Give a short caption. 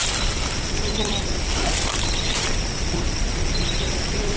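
Steady high-pitched drone of insects (crickets or cicadas) in tropical swamp forest, with a few sharp clicks and rustles from fishing tackle being handled as the line and hook are taken in hand.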